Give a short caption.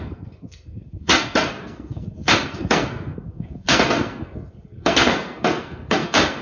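A rapid, irregular run of about two dozen gunshots, each with a ringing echo. Among them are shots from a .45 Colt single-action revolver. There are far more shots than one six-shot revolver could fire, so other shooters on the range are firing too.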